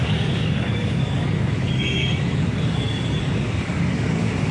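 Steady low rumble of engine and wind noise, heard from on board a vehicle moving along a road.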